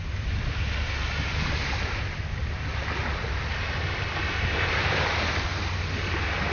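Steady wind noise on the microphone over small waves washing onto a sandy shore; the hiss of the wash swells twice.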